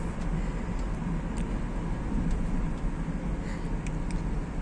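Inside the cabin of a moving Hyundai H1 van: a steady low rumble of its gasoline engine and tyres on the road.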